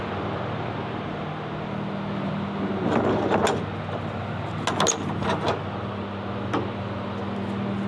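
Semi-trailer rear swing door being opened and latched back against the trailer's side, with a few metal clanks and rattles from about three to five and a half seconds in, and a single one about six and a half seconds in. Under it runs the steady low hum of an idling engine.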